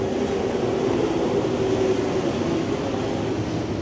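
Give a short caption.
Dirt modified race cars' engines running at speed, a continuous drone that rises and falls as the cars go through the turns and down the straight.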